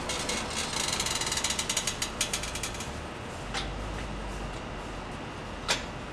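Homemade motor-driven gyroscope barbecue grill turning its steel frame and meat basket. Its gearing and pivots make a rapid run of ratcheting clicks about half a second in, lasting about two seconds, then two single clicks later on.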